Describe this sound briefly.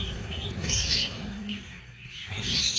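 Caged European goldfinches and canaries singing: a continuous run of quick twittering, warbling phrases, over a steady low hum.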